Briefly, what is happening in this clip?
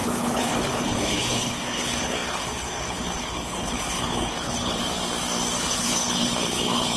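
Cessna 208 Caravan's Pratt & Whitney PT6A turboprop running at taxi power: a steady high turbine whine over the propeller's even drone.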